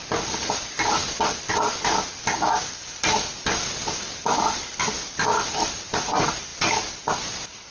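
Chopped onions sizzling in hot oil in a metal kadai while a metal spatula stirs and scrapes them around the pan, about two scrapes a second over a steady hiss. The sound cuts off suddenly near the end.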